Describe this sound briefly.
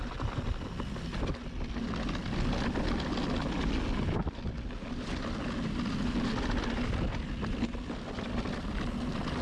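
Mountain bike riding a dirt trail: wind buffeting the microphone over a continuous tyre rumble, with frequent small knocks and rattles.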